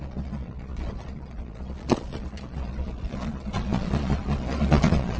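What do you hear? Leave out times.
A room shaking in a strong earthquake.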